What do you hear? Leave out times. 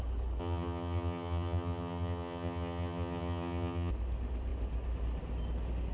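Heavy diesel earthmoving machinery running with a deep, steady engine rumble.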